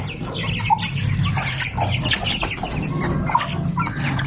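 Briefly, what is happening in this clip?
Several chickens clucking almost without pause, with many short clicks and taps mixed in.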